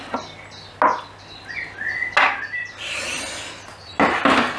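Wooden spatula knocking and scraping against a baking tray as roasted vegetables are lifted off it: single sharp knocks at the start, about a second in and about two and a half seconds in, a soft scrape, then three quick knocks near the end.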